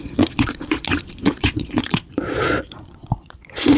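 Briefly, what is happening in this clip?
Close-miked chewing and crunching of seafood in thick chili sauce.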